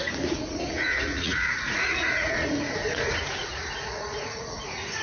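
Crow cawing faintly, about four quick harsh calls starting about half a second in, over quiet outdoor background.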